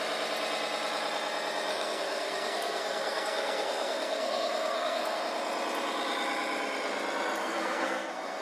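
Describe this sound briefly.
Radio-controlled scale construction machines running: a steady engine-like drone with no deep bass, its pitch shifting a little.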